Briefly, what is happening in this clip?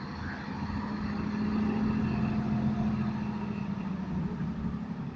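Diesel engine of a red semi tractor rolling slowly past at close range.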